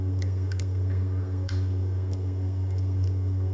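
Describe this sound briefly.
Pliers biting and cracking the red plastic casing of a fan capacitor.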